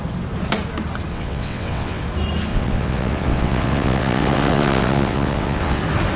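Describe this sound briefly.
Noisy street ambience of a large crowd walking in a procession.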